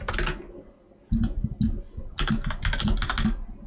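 Typing on a computer keyboard: quick runs of keystrokes, with a short pause about a second in.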